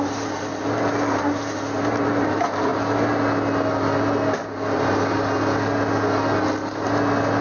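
Forestry harvester running steadily, its diesel engine and hydraulics giving a constant drone while the SIFOR 523 harvester head grips and delimbs a thin stem, with cracking of wood and branches.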